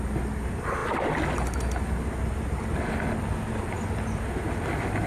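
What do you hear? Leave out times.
Steady low wind rumble on the camera microphone.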